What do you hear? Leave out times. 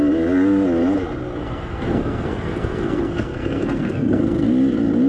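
KTM 300 XC two-stroke dirt bike engine being ridden off-road, its pitch rising and falling over and over with the throttle.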